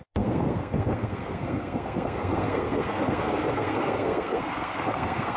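Wind buffeting the microphone and road noise from a moving vehicle: a loud, even rush with irregular low gusts that starts abruptly just under half a second in.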